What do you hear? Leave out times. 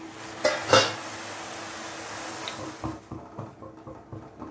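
Vermicelli boiling hard in water in a steel saucepan.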